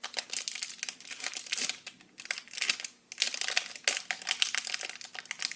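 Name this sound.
packaging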